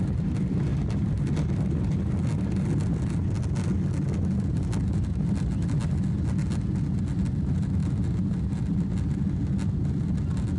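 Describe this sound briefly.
Cabin noise of a Boeing 777-300ER on its takeoff run: the GE90-115B engines at takeoff thrust and the runway roll make a loud, steady low rumble as the airliner accelerates and lifts off.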